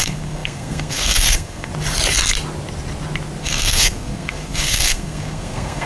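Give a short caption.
Steel scratch-stock blade rubbed back and forth on an abrasive block to take off the burr, a dry rasping sound.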